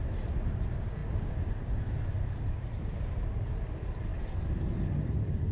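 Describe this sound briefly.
Steady rush of wind buffeting the microphone and road noise from a fixed-gear bicycle ridden at speed through city traffic, with a heavy, choppy low rumble.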